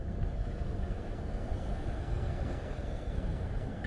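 Motorcycle riding: steady wind rush on the rider's microphone with engine and road noise underneath, a heavy low rumble.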